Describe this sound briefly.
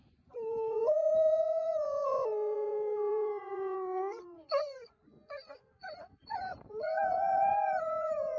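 Wolves howling.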